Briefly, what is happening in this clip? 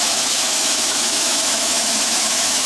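GCC cutting plotter running with paint protection film loaded: a steady, loud hiss with a faint hum underneath.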